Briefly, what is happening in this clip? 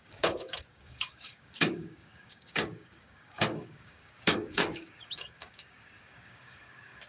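Dark-eyed juncos pecking and shuffling in loose birdseed on a feeder tray close to the microphone: irregular taps and rattles of seed.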